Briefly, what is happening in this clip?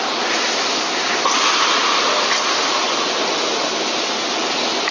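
Steady heavy rain falling, an even hiss with no rhythm.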